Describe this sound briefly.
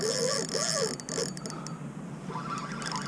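Fishing reel clicking in short bursts of fast ticks while a hooked redfish pulls against the bent rod.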